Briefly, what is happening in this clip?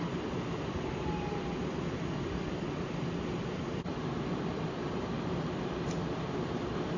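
An emergency-vehicle siren wailing.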